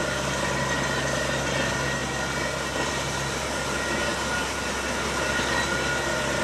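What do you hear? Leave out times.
A borewell drilling rig's engine and air compressor running steadily and loudly, with air-lifted water spraying out of the bore around the drill pipe: the bore has struck a strong water flow.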